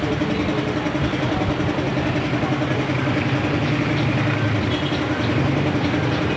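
Steady drone of a running engine or machine, a constant low rumble with an unchanging hum above it.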